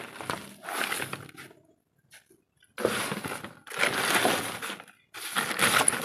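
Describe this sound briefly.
Hands scooping and pressing crumbly potting mix of soil, dung and kitchen waste into a plastic bucket around plant cuttings. It comes as noisy bursts.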